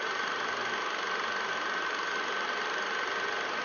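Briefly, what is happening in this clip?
8mm film projector running steadily: a constant mechanical whir and clatter with a steady high whine.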